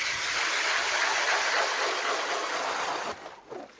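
StrikeMaster Lithium 40V electric ice auger boring a hole through about ten inches of lake ice: a loud, steady cutting noise from the blades chewing through the ice, which stops a little after three seconds in.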